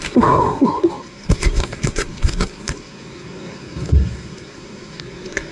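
Handling noise from a freshly caught bluegill being held and unhooked: a quick run of sharp clicks and taps, then a single low thump.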